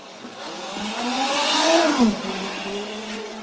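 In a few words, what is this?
car engine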